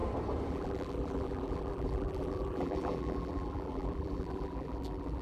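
Chichibu Railway 1000 series electric train (a former JNR 101 series) running, heard from inside at the front window: a steady low rumble with a thin whine that slowly falls in pitch as the train slows, and a few wheel clacks on the track, loudest near three seconds in.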